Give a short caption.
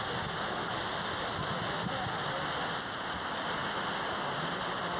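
Steady rain falling on paving and parked cars: a dense, even hiss of rain.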